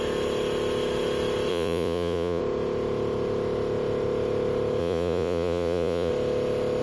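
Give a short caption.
Small automatic-feed CNC wood-turning lathe running and cutting a wooden knob: a steady motor and spindle hum under the hiss of the cutting tool in the wood.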